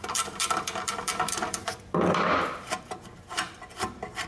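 Socket ratchet clicking in quick strokes as a 3/8-inch bolt is backed out of the carburetor and fuel-tank mount on a Briggs & Stratton small engine, with a brief louder rasp about one and a half seconds in. After it the clicks slow to a few a second.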